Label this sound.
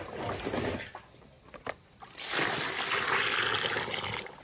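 water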